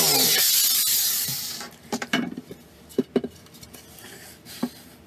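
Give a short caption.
Corded electric drill with a wood bit boring into a wooden strip, the audio sped up to double speed: the motor whines in a few short trigger bursts.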